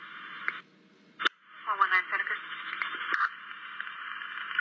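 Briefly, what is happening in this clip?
Police two-way radio traffic with narrow, tinny bandwidth: hiss with voices too garbled to make out.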